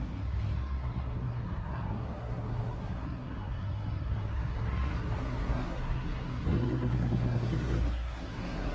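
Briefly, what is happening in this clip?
Heavy diesel semi-trucks pulling loaded lowbed and flatbed trailers drive past with road traffic. Their engine note climbs and drops as they work through the gears.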